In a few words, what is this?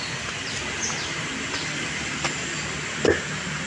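footsteps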